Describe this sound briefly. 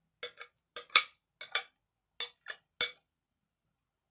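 Sharp clicks and scrapes of a utensil against a glass bowl as mashed potato is scraped out into a glass dish.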